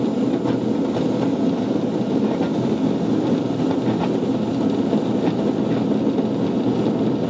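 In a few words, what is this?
potter's wheel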